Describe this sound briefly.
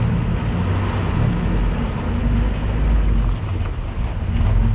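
Off-road 4x4 truck's engine running steadily at low revs while driving a dirt trail, with a few sharp clicks and knocks.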